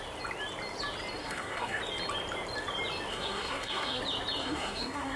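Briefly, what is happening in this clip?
Sound-art soundscape fading in.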